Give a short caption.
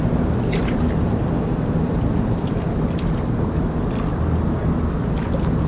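Steady low motor rumble with a droning hum, unchanging throughout.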